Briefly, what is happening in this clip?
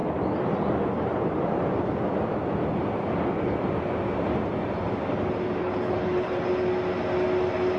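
JR East 115 series six-car electric multiple unit running over a steel railway bridge: a steady loud rumble.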